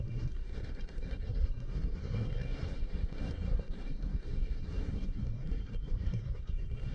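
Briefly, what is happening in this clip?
Bajaj Dominar motorcycle running at road speed, with heavy wind rushing over the microphone.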